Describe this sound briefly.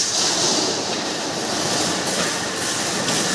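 Steel strip mill line running, winding thin cold-rolled steel strip onto a spinning coil: a steady loud mechanical clatter and hiss.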